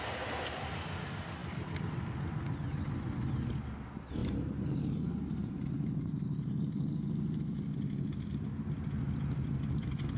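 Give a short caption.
A 1950 Ford flathead V8 idling, heard close at the open engine bay with a busy mechanical clatter and hiss.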